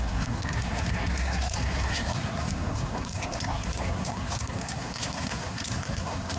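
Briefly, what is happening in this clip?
A Great Dane's feet clicking irregularly on asphalt as she trots, pulling a dog sulky, over the low, steady rumble of the sulky's wheels rolling on the road.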